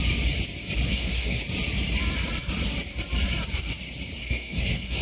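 Steady outdoor background: an even high-pitched hiss over a low fluttering rumble, with no clear event standing out.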